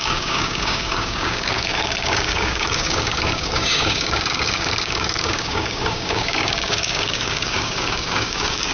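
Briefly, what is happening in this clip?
Milling machine cutting a keyway into a metal gearbox shaft with a 1¼-inch roughing end mill under flood coolant: a steady cutting noise with a fast, even rhythm.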